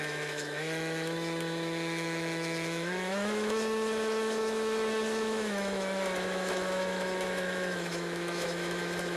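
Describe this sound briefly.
Electric motor and pusher propeller of an EasyStar RC plane in flight, heard from on board: a steady buzzing drone whose pitch steps up and down many times as the throttle is changed, over a faint rush of air.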